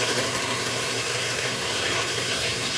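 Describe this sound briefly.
Bandsaw blade cutting through a thick wooden spoon-blank block, the motor humming steadily under a shifting cutting whine as the block is turned along the curve.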